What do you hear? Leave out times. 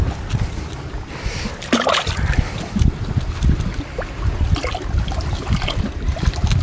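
A metal spoon scraping scales off a freshly caught fish in short, scratchy strokes.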